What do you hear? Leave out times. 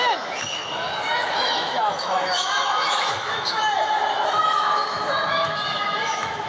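A basketball being dribbled and bouncing on a hardwood gym floor during a game, under continual voices and shouts from spectators and players. The sound echoes around a large gymnasium.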